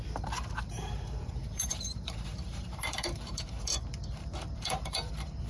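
New steel brake pad abutment clips being pressed and snapped onto a disc brake caliper bracket: several sharp metallic clicks, spread irregularly over a few seconds, over a steady low hum.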